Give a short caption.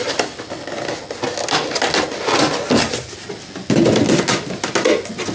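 Cardboard packaging being handled and its flaps folded: irregular rustles, scrapes and light taps.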